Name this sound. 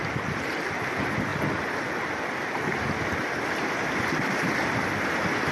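river rapids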